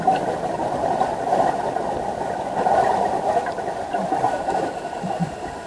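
Muffled underwater noise picked up through a waterproof camera housing during a scuba dive: a steady hiss with faint thin tones, swelling slightly about two and a half seconds in.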